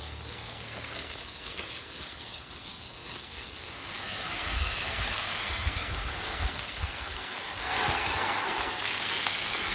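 Water from a garden hose spray nozzle showering onto trees and leaves: a steady, rain-like patter that grows louder near the end, with a few low bumps around the middle.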